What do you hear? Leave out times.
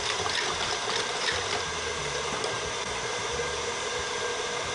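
KitchenAid Heavy Duty stand mixer motor running steadily with its wire whip whipping all-purpose cream in the steel bowl.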